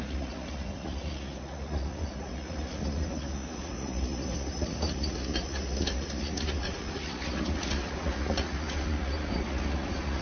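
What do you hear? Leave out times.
A Tatra-type overhead-line inspection tram rolling past on newly laid track.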